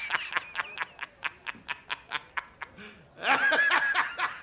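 A man laughing hysterically. It starts as a fast staccato run of short 'ha' bursts, about seven a second, then breaks into a louder, high-pitched, drawn-out laugh about three and a half seconds in.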